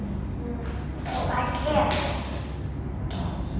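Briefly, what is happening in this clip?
Soft, halting speech in a room.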